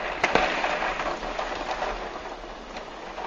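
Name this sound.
rain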